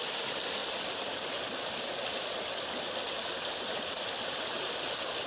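Floodwater rushing steadily across a submerged road and spilling over its edge.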